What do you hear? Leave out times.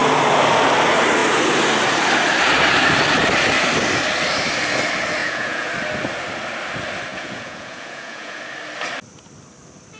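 Bus and car engines running while the vehicles stand stopped on the road.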